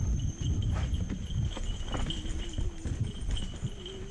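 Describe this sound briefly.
Mountain bike clattering and rattling as it rolls fast over a rough dirt trail, with many irregular knocks from roots and bumps over a dense low rumble.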